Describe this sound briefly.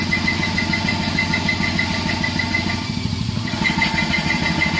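Ashworth Parker closed-crankcase steam engine running steadily with a fast, even beat, driving a shunt-wound DC dynamo.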